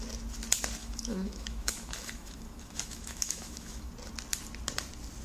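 Plastic snack-noodle packet crinkling and crackling as it is handled and folded, in scattered sharp crackles.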